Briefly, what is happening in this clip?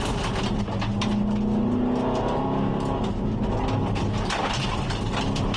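Inside the cabin of a 2002 Subaru Impreza turbo wagon rally car at speed on gravel: its turbocharged flat-four engine revs up repeatedly and drops back at each gear change. Sharp clicks and knocks from gravel and stones striking the car are scattered throughout.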